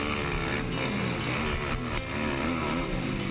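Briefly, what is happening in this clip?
Sport quad (ATV) engine under hard riding, its pitch rising and falling over and over as the throttle is opened and closed.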